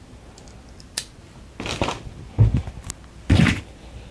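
A sharp click about a second in, then several short scrapes and rustles of a cardboard shipping box being handled and pulled open, the loudest near the end.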